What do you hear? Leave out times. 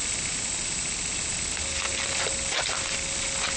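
A steady high-pitched hiss with a few sharp clicks over it.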